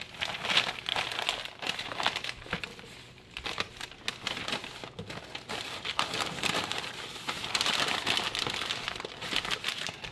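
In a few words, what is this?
garlic skin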